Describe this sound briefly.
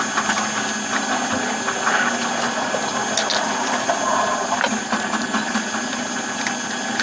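Light scratchy patter of thread being pulled and wound around small copper-plated nails on a string-art board.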